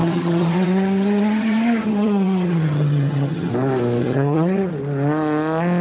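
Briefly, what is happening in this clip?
Rally car engine at full load past the spectators. Its note falls and wavers through the bend.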